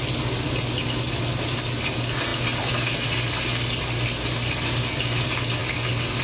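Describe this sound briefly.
Beef shoulder roast searing in hot olive oil in a cast aluminium pot: a steady sizzle, with a steady low hum underneath.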